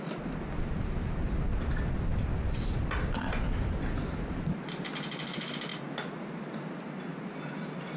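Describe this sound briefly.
Hand work on a bicycle frame: a hex key and parts being handled.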